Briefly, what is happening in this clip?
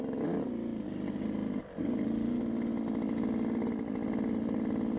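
Yamaha YZ125 two-stroke single-cylinder dirt bike engine being ridden hard, its pitch climbing repeatedly as it revs up through the gears. Short throttle cuts come a handful of times, and it holds a steady pitch in between.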